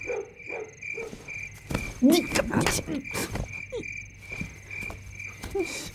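Crickets chirping in a steady, even rhythm of about two to three chirps a second, with a few short, soft human vocal sounds and light knocks around the middle.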